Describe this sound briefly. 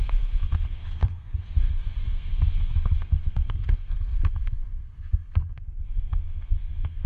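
Banshee Darkside 650B downhill mountain bike ridden fast down a dirt jump trail: heavy wind rumble on the microphone, tyres rushing over packed dirt, and sharp knocks and rattles of the bike over bumps and jump landings.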